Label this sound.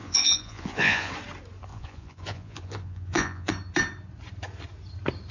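power tool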